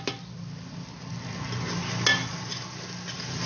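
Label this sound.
frying food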